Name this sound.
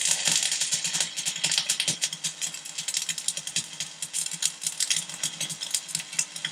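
arc welder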